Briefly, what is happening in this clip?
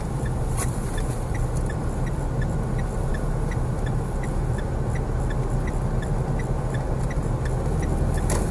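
Steady road and engine noise heard inside a moving car's cabin.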